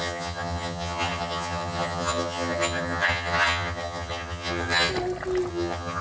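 A plastic ladle stirring simmering chicken noodle soup in a stainless steel pot, over a steady bubbling hiss. There are a few sharp clicks of the ladle against the pot, two close together about three seconds in and one about five seconds in.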